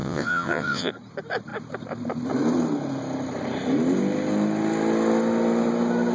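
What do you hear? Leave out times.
Boat motor running up.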